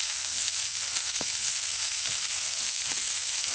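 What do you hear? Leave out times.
Diced onion and green pepper sizzling steadily in a cast-iron skillet over a campfire.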